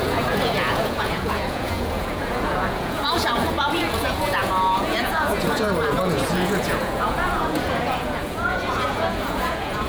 Xiangshang Market, West Dist., Taichung City - Walking through the market
Walking through the market, Traffic sound, The vendor sells sound